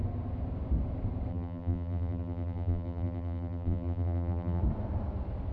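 Yamaha VMAX 1200's V4 engine running steadily above idle, throttle held slightly open so the headlight burns bright for the headlight test, with a low pulse about once a second. Near the end the engine sound cuts off suddenly and a short shimmering chime-like transition effect follows.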